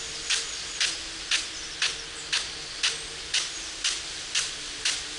Croome Dale Ln, Malton, UK - field irrigation system ...
field irrigation system ... parabolic ... Bauer SR 140 ultra sprinkler to Bauer Rainstart E irrigation unit ... bless ...
England, United Kingdom, 20 May 2020, 07:00